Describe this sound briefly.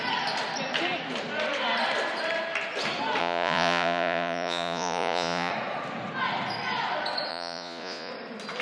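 Basketball dribbled on a hardwood gym floor during play, amid the indistinct voices of spectators and players echoing in a large gymnasium.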